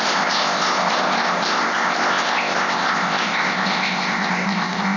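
Steady applause from many people clapping in a hall, over a steady low hum.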